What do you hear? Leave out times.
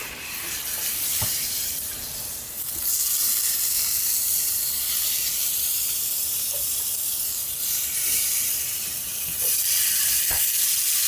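Shrimp and garlic frying in hot oil in a steel skillet over a gas burner.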